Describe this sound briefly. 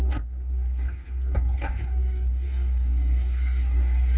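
Case skid steer loader's diesel engine running steadily with a deep drone, with scattered clanks and scrapes as the loader works sand and dirt.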